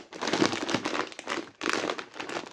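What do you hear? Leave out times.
Plastic crisp packet crinkling as it is handled and turned over.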